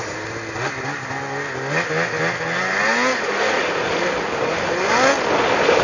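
Snowmobile engine, a newly built 858 being broken in, revving up and down repeatedly as the throttle is worked through tight turns.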